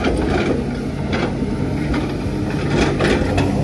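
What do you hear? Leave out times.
Komatsu PC350LC hydraulic excavator's diesel engine running steadily as the bucket digs into a pit face, with frequent irregular clanks and knocks of rock and soil against the steel bucket.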